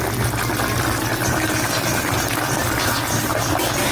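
Chicken and potato curry in coconut milk bubbling as it simmers in a pot, with a steady low hum underneath. There is a short knock near the end.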